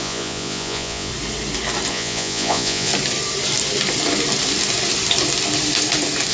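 Chopped onion sizzling in hot oil in a wok, with the taps and scrapes of a wooden spatula stirring it from about one and a half seconds in.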